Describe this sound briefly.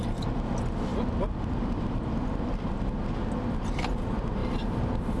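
Steady road and engine noise of a car driving at highway speed, heard from inside the cabin as a continuous low drone.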